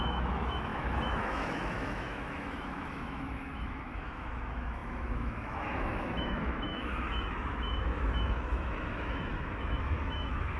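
Street traffic and a Bursa T1 tram pulling into the stop and standing at the platform, with a car passing about five seconds in. A series of short high beeps, about two a second, runs through it with a pause in the middle.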